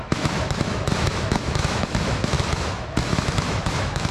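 A string of firecrackers going off in a dense, irregular run of sharp cracks, with a brief lull about three seconds in.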